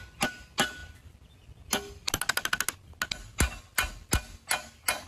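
Hammer striking the end of a rebar rod used as a drift, knocking debris out of a rusty shovel's handle socket on an anvil: sharp metal-on-metal blows, some with a short ring. Three blows, a pause, a quick flurry of light taps, then a steady run of blows a little under three a second.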